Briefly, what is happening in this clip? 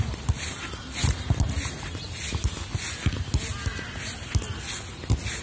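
About a dozen irregular dull thumps on a grass football pitch.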